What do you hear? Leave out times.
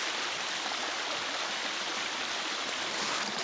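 Small snowmelt stream rushing over stones, a steady rush of water.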